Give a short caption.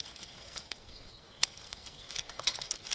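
Newly lit campfire of very dry split wood, feather sticks and twigs catching and crackling, with irregular sharp pops and ticks throughout.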